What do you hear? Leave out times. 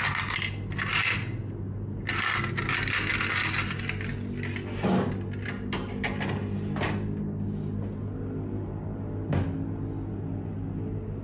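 Steel nail nippers and cuticle pushers clinking one at a time onto a stainless wire rack.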